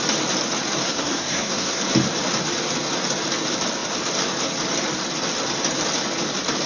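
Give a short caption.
Heavy rain pattering steadily on a conservatory's glazed roof, heard from inside beneath it: a dense, even patter of countless drops.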